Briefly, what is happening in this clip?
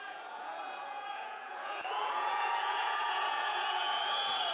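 Audience shouting and cheering for bodybuilders posing on stage, many voices overlapping, with two louder swells.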